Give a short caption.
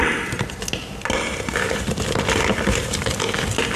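Purple gym chalk blocks topped with cornstarch being crushed and crumbled by hand: dense crunching and crackling of breaking chalk, with sharp cracks as pieces snap.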